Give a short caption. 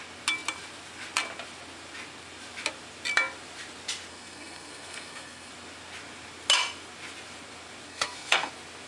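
Fish broth simmering in a metal pot: a steady bubbling hiss with about ten sharp, irregular pops and ticks.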